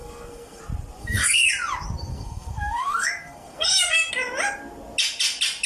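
Caged pet parakeets calling: a falling whistle, then a rising whistle, a short burst of chatter, and near the end a quick run of four sharp squawks.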